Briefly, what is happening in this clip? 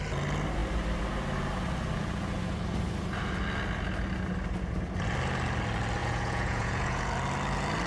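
Off-road vehicle engine running under load, its pitch rising and dropping back again and again as it revs through the gears. The sound changes abruptly several times.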